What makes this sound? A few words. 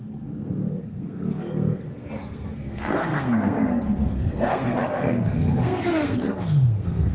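motorcycle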